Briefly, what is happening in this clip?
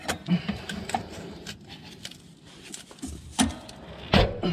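Hand-work noises at a tractor's hydraulic filter: scattered knocks, clicks and clinks with rubbing between them, as a gloved hand works the spin-on filter and its housing.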